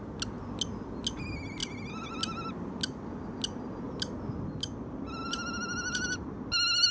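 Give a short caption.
Eurasian kestrel calling repeatedly at the nest box.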